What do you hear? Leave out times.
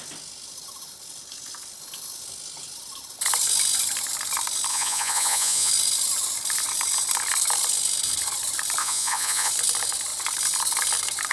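A thin stream of hot water pours from a coffee robot's nozzle onto wet grounds in a pour-over dripper during the brew phases, a steady trickle with no pump tone.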